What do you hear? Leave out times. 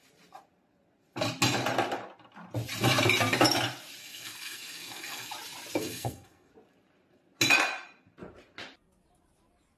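Dishwashing clatter: plates, glass and steel bowls clinking and scraping against one another.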